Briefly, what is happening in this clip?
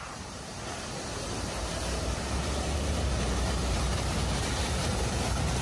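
Pickup truck ploughing through deep, fast-flowing floodwater at a ford, its bow wave and spray making a continuous rushing splash over a low rumble.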